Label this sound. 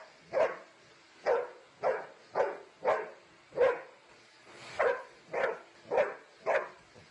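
dog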